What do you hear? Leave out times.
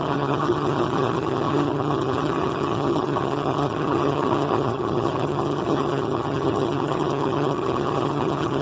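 Electric motor of a metallographic lapping machine switched on and running steadily, its cloth-covered polishing disc spinning under a hand-held aluminium specimen during final polishing to a mirror finish. The hum comes on suddenly and holds at an even pitch.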